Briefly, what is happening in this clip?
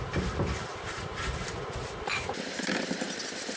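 A paintbrush scrubbing and dabbing liquid onto a rusty steel machine-gun ammunition drum, with irregular brushing and handling noise. Sharp knocks and clinks come in between.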